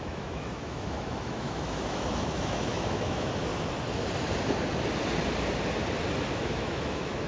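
Ocean surf breaking and washing in against a concrete seawall, a steady rush of water that builds about one and a half seconds in and eases off near the end.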